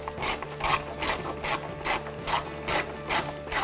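Hand ratchet with a 10 mm socket and extension clicking as it is swung back and forth to snug up a bolt, a regular run of about two to three clicks a second.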